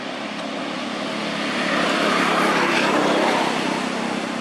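An off-screen engine passing by: a noisy hum that swells to its loudest about three seconds in and then fades.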